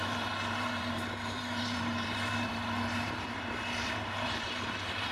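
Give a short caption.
Claas Jaguar self-propelled forage harvester at work, picking up and chopping grass and blowing it into a trailer: a loud, steady machine drone with several held tones.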